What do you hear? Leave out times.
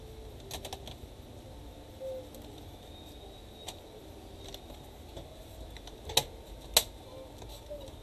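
Plastic palmrest of a Dell Inspiron 15R laptop being pressed down onto the chassis, its clips snapping into place in about six sharp, irregular clicks.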